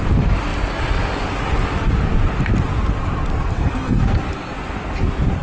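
Wind buffeting the microphone of a camera on a moving bicycle: an uneven, gusty low rumble, with road noise underneath.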